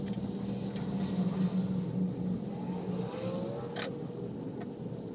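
A motor vehicle's engine running outside, a steady low drone that fades out about halfway through, with a few sharp clicks of hand tools being handled and set down on a metal step stool.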